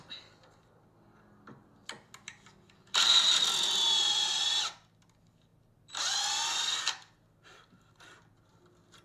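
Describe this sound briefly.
Power drill boring into plywood with a twist bit, the motor whining in three short runs with pauses between them, the last one the longest. A few light clicks and knocks come before the first run.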